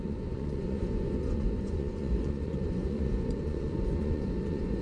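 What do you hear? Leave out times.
Cabin noise inside an Airbus A320neo taxiing: a steady low rumble with a thin steady whine over it.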